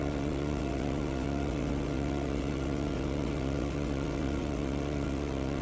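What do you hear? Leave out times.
Calf milk-feeding cart's motor running steadily as the cart moves along the trough, a constant hum with a faint regular pulse.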